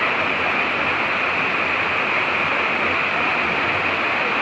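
Steady rush of a slide-type waterfall: creek water sheeting and churning white down a broad, sloping rock face into a plunge pool.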